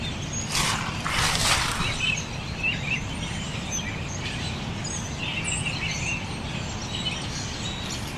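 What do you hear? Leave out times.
Many wild birds calling and chirping at once in winter woodland, a scattered chorus of short calls.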